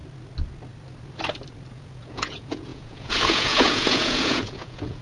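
A few light knocks and clicks, then, about three seconds in, water running and splashing for about a second and a half.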